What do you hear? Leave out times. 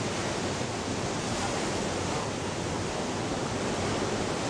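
Surf breaking and washing over a rocky shore: a loud, steady rush of sea noise.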